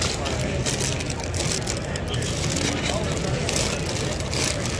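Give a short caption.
Clear plastic bags around vintage Christmas ornaments crinkling in irregular bursts as a hand sorts through them. Under it runs a steady low rumble with faint background voices.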